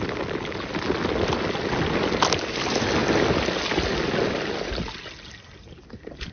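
Fingers scraping and crumbling dry, loose soil in a dirt bank, a gritty rustle of trickling dirt with one sharp click, stopping suddenly a little after four and a half seconds in.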